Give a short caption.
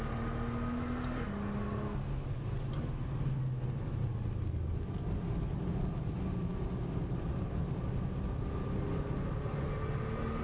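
Nissan GT-R R35's twin-turbo V6 with a Nismo titanium exhaust, heard from inside the cabin at track speed over heavy road rumble.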